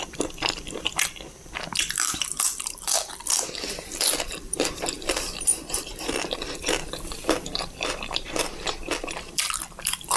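Close-miked chewing of a mouthful of makki ki roti (cornmeal flatbread), with irregular crunchy mouth clicks and wet smacks.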